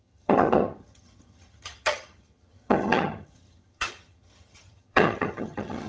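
Thick shellac-coated wooden game pieces clacking against each other and knocking onto a wooden workbench as a stack that has stuck together is pulled apart: a series of separate sharp knocks, roughly one a second.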